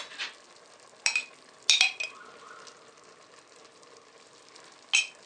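A spoon scraping and knocking against the Polaris multicooker's non-stick inner bowl as tomato paste is spooned in: a scrape at the start, then three sharp taps that ring briefly. Underneath is faint sizzling from the food in the hot bowl.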